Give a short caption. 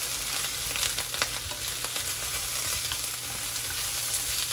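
Cabbage and squid sizzling as they stir-fry in a frying pan.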